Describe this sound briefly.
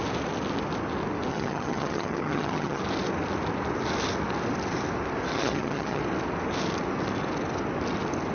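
A cat purring steadily close to the microphone.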